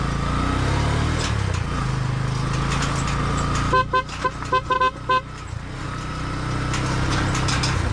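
Small motorcycle engine running while ridden, its pitch shifting up and down. About three and a half seconds in, a horn sounds in a quick series of short beeps lasting over a second.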